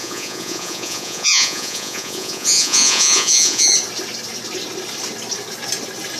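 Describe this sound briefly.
Parrots calling at intervals with short squawks.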